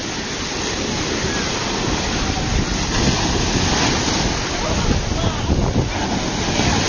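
Rough sea surf breaking on a sandy shore: waves crashing and foam rushing over the sand, growing louder about two seconds in as bigger waves break, with wind buffeting the microphone.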